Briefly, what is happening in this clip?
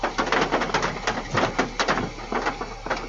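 Hailstones pelting the storm chasers' vehicle in a quick, irregular patter of clicks and taps.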